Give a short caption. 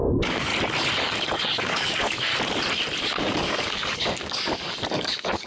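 Muffled churning and bubbling of water heard from under the surface as a diver plunges in beside a boat.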